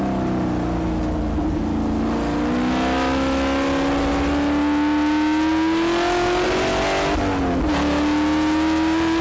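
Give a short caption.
Spec Corvette race car's V8 engine at full throttle, heard from the cockpit. It climbs in pitch through the gears with a short drop at each upshift, holds a high steady note.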